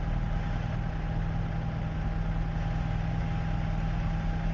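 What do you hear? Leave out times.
A large engine idling steadily, a low even hum with a thin steady higher tone above it.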